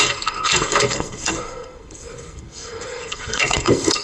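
Clicks and light metallic rattles of hand work on small screws and fittings inside a gas boiler's casing. They come in two clusters, one at the start and one near the end, with a quiet spell between.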